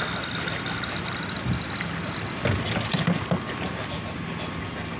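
Steady low engine drone with river water and wind noise, and a few sharp clicks and knocks about three seconds in as a small fish is unhooked in the boat.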